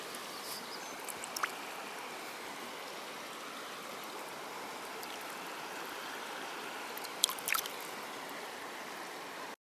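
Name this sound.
river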